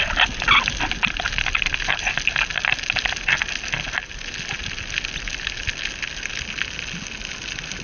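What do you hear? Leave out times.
Underwater ambience picked up by the camera.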